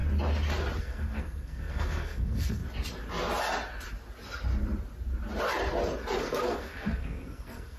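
A person breathing out hard in short noisy breaths while curling a weight plate, the loudest about three and five and a half seconds in, over a low steady hum.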